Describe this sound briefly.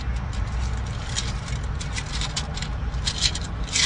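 Thin Bible pages being leafed through, with short papery rustles and swishes now and then.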